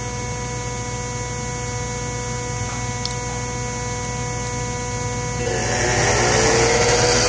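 A faint steady electrical hum. About three-quarters of the way in, a small electric fan motor starts up and speeds up, with a whine rising in pitch and air noise growing, as it is set to 22% speed.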